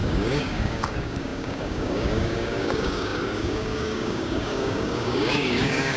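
Several moped and scooter engines running and revving, their pitch rising and falling over a steady low rumble.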